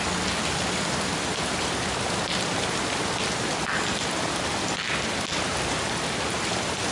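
Steady rain falling, with a few louder drops ticking sharply close by, the strongest about three and a half and four and a half seconds in.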